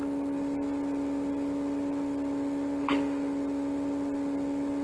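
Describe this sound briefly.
Steady electrical hum at one fixed pitch in a quiet small room, with a few short clicks.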